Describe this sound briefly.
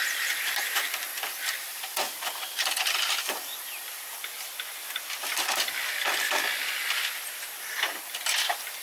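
Bamboo frame poles and deck creaking and clicking in rapid runs as they are gripped, hung from and pulled.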